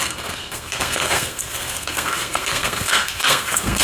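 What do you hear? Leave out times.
Packing material crinkling, crumpling and tearing as it is stripped off a new e-bike during unboxing. The sound comes in irregular bursts, with a few sharp clicks among them.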